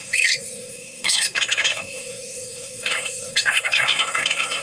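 Corded electric hair clippers buzz steadily while a baby lets out bursts of high-pitched squeals and babble, about half a second in, again around a second and a half, and over the last two seconds.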